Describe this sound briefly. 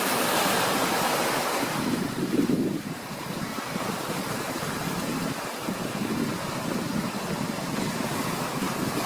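Ocean waves washing in.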